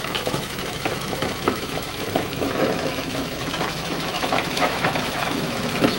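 Hard plastic wheels of children's Big Wheel-style tricycles rolling over asphalt, a steady gritty rumble full of small clicks and rattles that grows a little louder toward the end.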